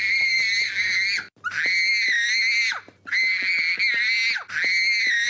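A small boy screaming in a tantrum: four long, very high-pitched shrieks one after another, with a short breath between each.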